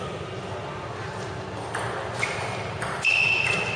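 Table tennis rally: the celluloid ball clicking off the paddles and the table, about four sharp ticks roughly half a second apart in the second half, the loudest with a short ringing ping.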